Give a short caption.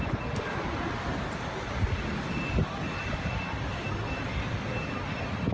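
Steady city street traffic noise.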